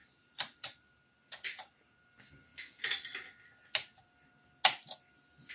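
Key clicks on a Compaq LTE 286 laptop keyboard, about a dozen at uneven intervals, the sharpest about four and a half seconds in, over a steady faint high whine.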